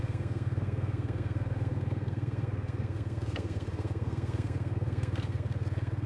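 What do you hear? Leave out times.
Small motorcycle engine running steadily at low speed while ridden along a dirt trail, with a few scattered crackles mixed in.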